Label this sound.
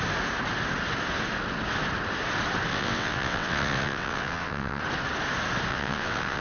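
wind noise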